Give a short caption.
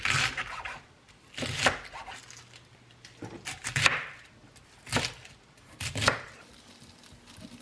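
Kitchen knife cutting vegetables on a wooden cutting board.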